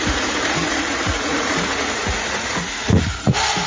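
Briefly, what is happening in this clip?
SAKER 4-inch battery-powered mini chainsaw running steadily as its chain cuts through a tree branch.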